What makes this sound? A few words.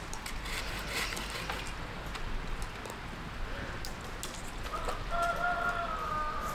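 wind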